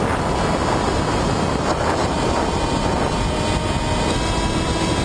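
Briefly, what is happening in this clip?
Electric brushless outrunner motor (Himax 3516-1350) turning an APC 9x6e propeller on a Skywalker FPV plane in flight, picked up by a camera on the plane: a steady motor whine under loud wind rush on the microphone.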